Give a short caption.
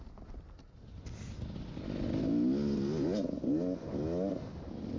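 Enduro motorcycle engine revving up and down again and again as the rider works the throttle.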